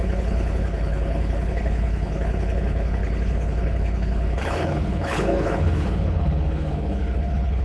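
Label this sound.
motorcycle exhaust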